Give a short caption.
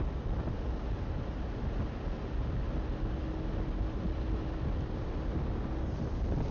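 Lamborghini Huracán Spyder's V10 engine driving with the roof down, mixed with heavy wind rush buffeting the microphone.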